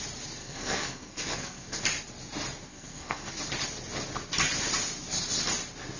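Flat finish mop pushing wet floor finish across a tile floor: a series of faint, irregular swishes, with shoe scuffs.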